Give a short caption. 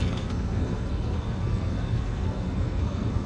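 Steady low drone of the ferry's engines, with scattered clicks and clinks from a cup vending machine being operated and a brief hiss late on as it dispenses a hot drink.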